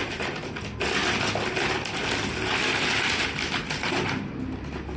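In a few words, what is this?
cloth rustling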